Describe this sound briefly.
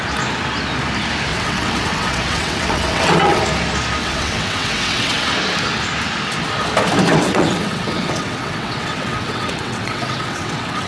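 Steady hiss of rain on a wet street, with four short, sharp louder sounds close by.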